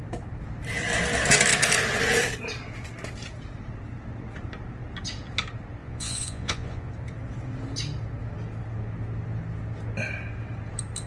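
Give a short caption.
Scattered metallic clicks and clinks of hand tools and parts being handled on an engine cylinder head.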